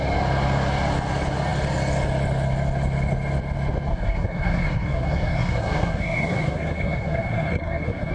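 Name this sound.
race car engine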